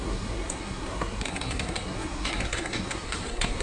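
Typing on a computer keyboard: a quick run of key clicks that begins about a second in and continues to near the end.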